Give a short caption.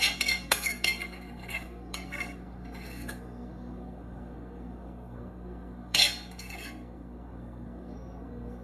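A spoon clinking and scraping against a dish while chocolate is spooned out.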